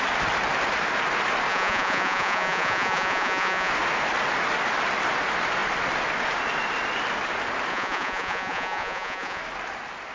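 Large concert-hall audience applauding, a dense, steady mass of clapping that begins to fade over the last couple of seconds.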